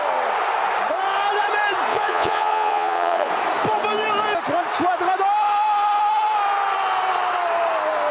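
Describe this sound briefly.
A football commentator's long drawn-out goal cries, several held shouts each rising and falling in pitch.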